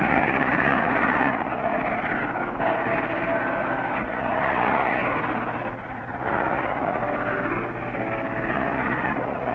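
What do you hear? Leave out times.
Norfolk and Western steam locomotive and train running past.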